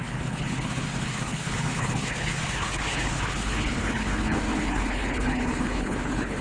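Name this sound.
SUV engine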